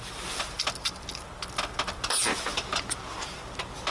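Plastic squeeze bottle of yellow mustard being squeezed into the mouth and handled: scattered small clicks and sputters, with one louder noisy burst a little past halfway, over a low steady hum.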